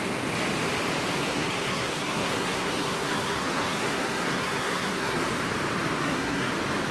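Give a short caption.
Ocean surf: a steady, loud rush of breaking waves, even throughout with no distinct pauses or surges.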